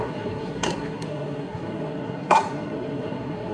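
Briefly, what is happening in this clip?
Metal tongs and a spatula clinking and scraping against frying pans and a ceramic plate as food is served out.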